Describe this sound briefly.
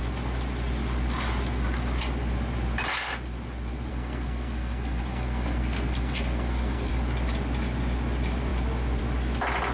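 MSD Mag 44 ignition test stand running with a steady hum, with scattered sharp metallic clicks and clinks as spark plugs are handled and swapped in the bench's plug mounts.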